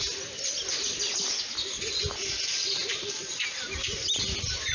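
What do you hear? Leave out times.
Many birds chirping and calling at once: a dense chorus of short, high notes, with a few brief low rumbles.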